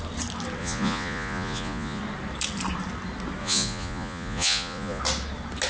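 Close-miked eating sounds of a chicken shawarma wrap being chewed: soft wet chewing with a handful of sharp lip and finger-licking smacks, the loudest about three and a half and four and a half seconds in.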